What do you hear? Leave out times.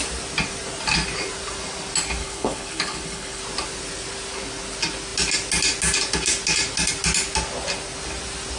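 Rapid metallic clicking from the locking knobs and arm clamp of a boom microscope stand being turned and adjusted, in three bursts after a few scattered clicks, with a faint steady hum underneath.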